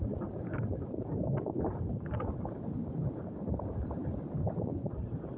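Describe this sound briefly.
Wind buffeting the phone's microphone in steady gusts, over choppy lagoon water lapping.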